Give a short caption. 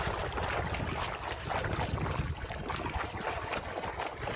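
Shallow water splashing and sloshing as a small dog wades and paddles through it, irregular throughout.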